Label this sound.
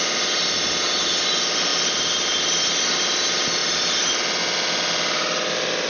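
power tool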